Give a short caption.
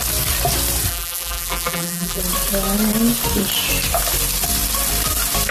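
Sliced dried mushrooms sizzling in hot oil in a nonstick wok, with a steady frying hiss throughout.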